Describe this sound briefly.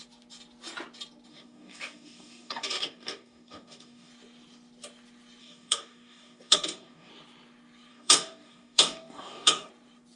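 Rapid small metal clicks and rasping as a wrench works a rusty nut along a tractor brake rod clamped in a bench vise.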